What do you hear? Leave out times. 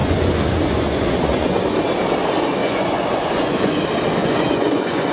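Amtrak passenger train passing close by at speed.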